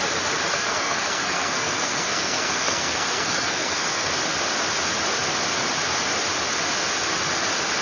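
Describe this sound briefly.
Small waterfall cascade: water rushing down a smooth rock slab into a pool, a steady, even rush of white water.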